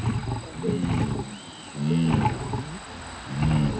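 Lionesses calling: four short, low moaning calls about a second apart, each rising and then falling in pitch, the later ones louder.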